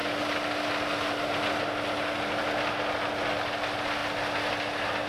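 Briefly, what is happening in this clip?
Steady machine hum: one constant tone over an even wash of mechanical noise, with no change in speed or load.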